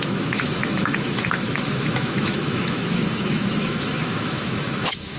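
A driver striking a teed golf ball on a tee shot: one sharp, loud crack about four and a half seconds in, over a steady low murmur from the gallery.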